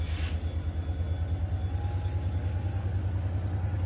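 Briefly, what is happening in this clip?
An EMD SW1500 switcher locomotive's diesel engine runs as a low, steady rumble while the locomotive approaches.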